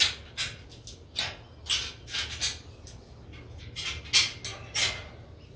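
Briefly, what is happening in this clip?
Hand tools and steel hardware working on a rail-switch joint: a wrench and loose nuts and bolts clinking and scraping against the steel rail in irregular short clicks.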